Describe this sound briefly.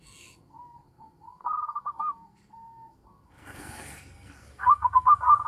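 Zebra dove (perkutut) singing.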